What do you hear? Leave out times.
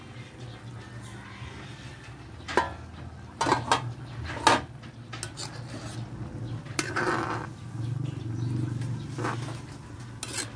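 A metal ladle clanking and scraping against a metal cooking pan while stirring a simmering chicken curry.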